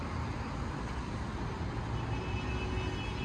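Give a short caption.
Road traffic on a city avenue.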